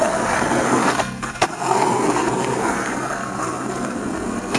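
Skateboard wheels rolling on asphalt, a steady rough rumble, with a sharp click about one and a half seconds in and a short clatter of knocks near the end.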